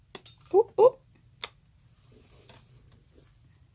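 A few sharp clicks of long acrylic fingernails against a plastic press-on nail tip, broken by two short vocal yelps about a second in as the tip nearly slips from her fingers.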